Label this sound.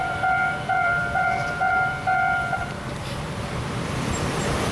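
level crossing bell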